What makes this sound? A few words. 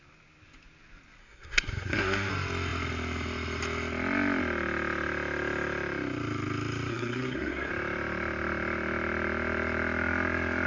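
ATV engine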